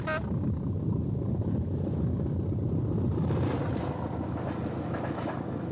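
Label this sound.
train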